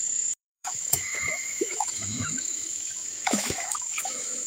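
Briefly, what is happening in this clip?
Night insects trilling steadily, a high-pitched chorus, with scattered small clicks and rustles as a hooked softshell turtle is hauled up the bank on fishing line.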